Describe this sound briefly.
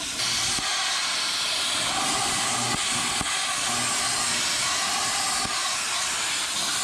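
Plasma cutter cutting a steel exhaust tip.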